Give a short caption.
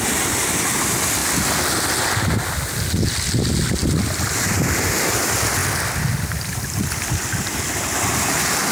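Small waves breaking and washing over a pebble beach of the Black Sea.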